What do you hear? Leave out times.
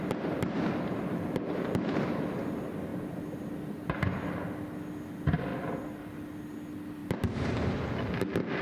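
Aerial firework shells bursting in a string of about a dozen sharp bangs at uneven intervals, some in quick pairs. A crackling rumble trails the bigger ones.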